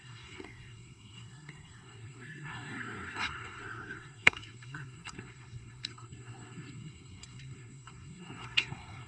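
A rooster crowing once, a drawn-out call about two seconds in, over a low steady rumble. Two sharp clicks, about a second after the crow and again near the end; the first is the loudest sound.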